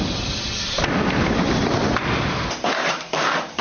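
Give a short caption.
BMX bike riding the skatepark ramps: the tyres rumble over the ramp surface.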